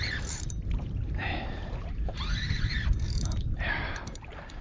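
Kayak on open water with wind on the microphone, a steady low rumble, and four short higher rushing sounds about a second apart.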